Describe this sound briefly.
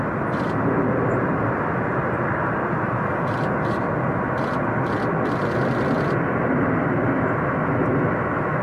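Distant jet engine noise from an F-16 Fighting Falcon on its takeoff roll: a steady rushing sound.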